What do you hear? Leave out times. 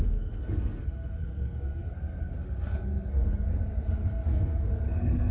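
E217-series electric train heard from inside the passenger car.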